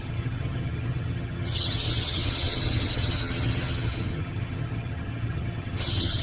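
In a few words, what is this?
shushing voice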